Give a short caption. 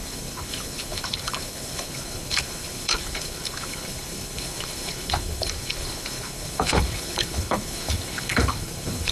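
Steady low rumble aboard a small wooden outrigger fishing boat, with a few scattered clicks and knocks as a handline is worked by hand over the side.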